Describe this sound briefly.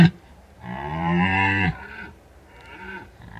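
Red deer stag roaring in the rut.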